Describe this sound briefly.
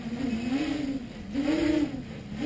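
Armattan 355 tricopter's three 2600kv brushless motors buzzing.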